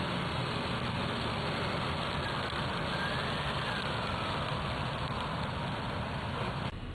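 A car driving at a distance, heard under a steady hiss; a faint tone rises and then falls about midway as it moves.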